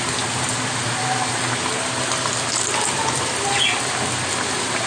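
Pakoras of gram-flour batter deep-frying in hot ghee, a steady sizzle with faint scattered crackles.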